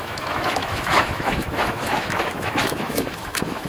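Choppy water slapping and splashing against the hull of a Hobie sail kayak under way, in irregular knocks, with wind rushing over the microphone.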